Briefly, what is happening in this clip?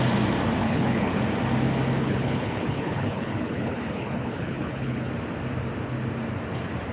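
Fire engine's diesel engine running as it moves off down the street, over steady road and traffic noise.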